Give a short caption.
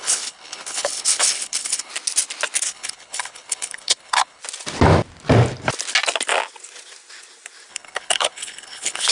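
Dried, brittle autumn leaves crackling and rustling as hands lift them out of silica gel beads and handle them.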